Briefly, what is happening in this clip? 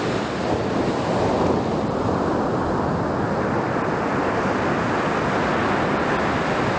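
Ocean surf breaking on a sand beach.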